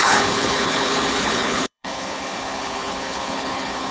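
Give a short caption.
Takisawa EX-110 CNC lathe running a cutting cycle on brass.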